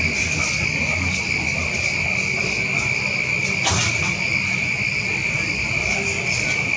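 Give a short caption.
Night insects, likely crickets, trilling in a steady continuous chorus on one high pitch.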